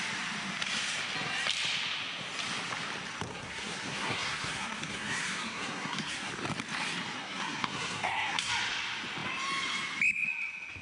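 Ice hockey play: skate blades scraping and carving the ice, with repeated sharp clacks of sticks and puck. A brief steady high tone sounds near the end.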